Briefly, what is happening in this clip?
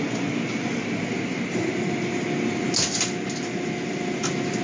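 Automatic tunnel car wash running: a steady hum of machinery under water spray and cloth curtains working over a car.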